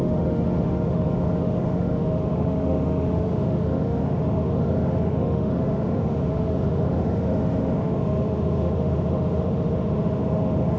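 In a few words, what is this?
bus engine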